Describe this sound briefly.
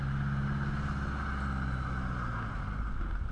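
Motorcycle engine with a sidecar rig.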